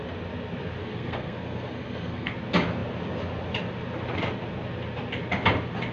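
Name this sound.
door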